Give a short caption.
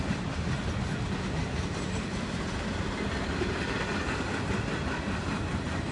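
Freight train of hopper cars and boxcars rolling past, with a steady clatter and rumble of wheels on the rails.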